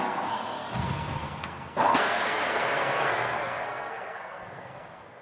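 Ball strikes during a squash-court rally: two sharp hits about two seconds apart, each ringing out and fading slowly in the echoing court.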